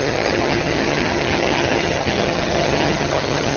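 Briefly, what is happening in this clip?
Sea waves breaking over rocks and concrete tetrapods: a continuous rushing surf that swells and eases as each wave comes in and washes back.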